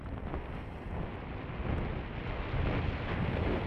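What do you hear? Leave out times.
Wind rushing over the microphone of a mountain bike during a downhill race run, with a continuous rough rumble from the trail.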